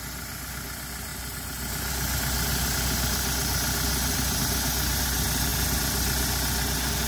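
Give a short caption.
Engine-driven flood pump on a trailer running steadily: an even hiss over a low engine hum.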